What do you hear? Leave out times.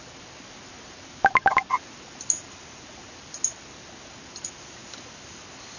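Scattered clicks of computer keyboard keys.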